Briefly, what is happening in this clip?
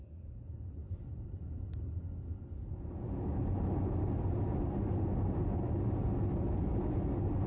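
Road and tyre noise heard inside a moving car.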